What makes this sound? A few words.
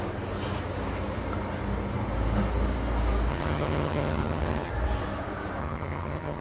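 background hum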